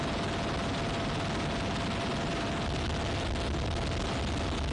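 Loud, steady noise of a military helicopter in flight, heard from inside its cabin: rotor and turbine noise mixed with wind rush, with a thin steady whine.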